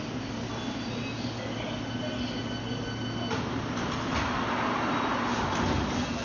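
London Underground S Stock trains standing at the platform, their on-board equipment giving a steady low hum, with a louder rush of noise about four to six seconds in, as the doors of one train close.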